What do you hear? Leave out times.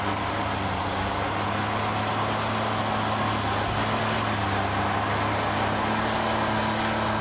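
Holden VP Commodore doing a burnout: the engine is held at high revs, wavering slightly, while the spinning rear tyres screech without a break.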